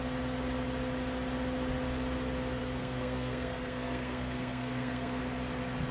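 Steady electrical hum with a pitched drone over an even background hiss, and a single brief low thump about five and a half seconds in.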